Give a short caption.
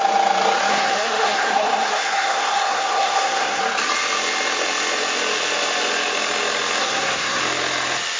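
A table saw ripping a 2x6 board lengthwise in half, the blade cutting through the wood. A few light knocks of the board being handled come first.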